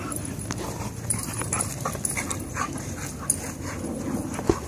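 A puppy and an older dog play-wrestling, with short, irregular dog play noises over a steady low rumble.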